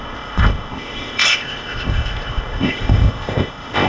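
Glassware being handled on a glass-topped table: a dull knock, then a sharp glass clink about one and a half seconds in that rings briefly, followed by softer knocks as a glass soda bottle and glass mug are moved and set down.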